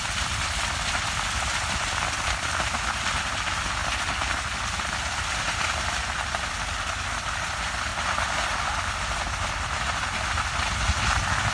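Burning sugarcane field crackling: a steady, dense crackle that sounds much like rain.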